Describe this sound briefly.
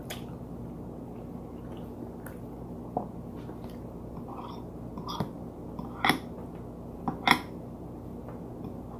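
Chewing and mouth sounds of someone eating chicken, over a steady low hum.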